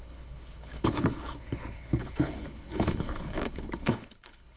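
Plastic packing straps around a cardboard box being cut and handled: a run of sharp clicks and knocks, the loudest about four seconds in.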